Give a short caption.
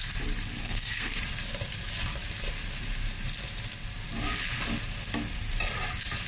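Paratha frying in oil on a cast-iron griddle (tawa), sizzling steadily.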